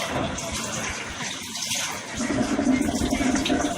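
Steady rush of running water. A low humming tone joins a little over halfway through.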